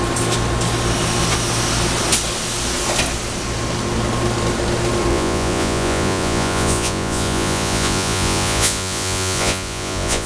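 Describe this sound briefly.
Brown thermoforming line with its inline shear running: a steady machine drone with a few constant tones, and sharp clicks and knocks now and then.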